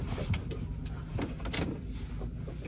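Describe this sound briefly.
Semi-truck engine idling, heard from inside the cab as a steady low rumble, with a few short knocks and clicks.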